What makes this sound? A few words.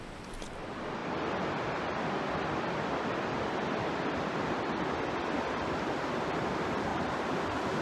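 river rapid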